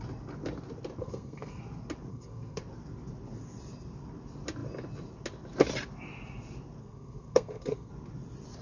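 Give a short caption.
Scattered plastic knocks and clicks as a Laurastar steam iron and its hose are handled and set against its steam-generator station, with a few sharper knocks standing out among softer handling noise.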